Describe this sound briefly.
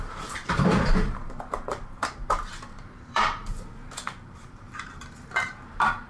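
Hands unboxing a trading-card box: cardboard packaging and hard plastic card cases handled, opened and set down, with scattered irregular clicks, taps and rustles.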